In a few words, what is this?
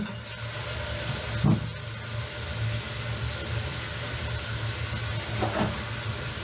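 drain snake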